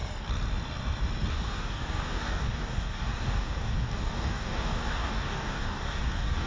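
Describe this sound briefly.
Kubota M6040SU tractor's diesel engine running steadily as the tractor works through deep mud.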